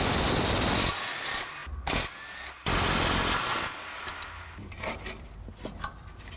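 DeWalt cordless impact wrench hammering off the rusted exhaust flange bolts at the catalytic converter: a loud rattling burst at the start, a short one about two seconds in, and another near three seconds in. Quieter knocks and scraping of the exhaust pipe being handled follow.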